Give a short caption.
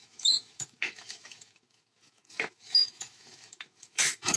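Antique auger bit in a hand brace boring into a wooden block.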